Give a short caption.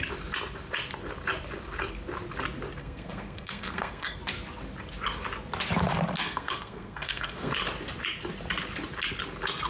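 Close-up mouth sounds of a person biting and chewing cooked snail meat in spicy broth: many small wet clicks and smacks.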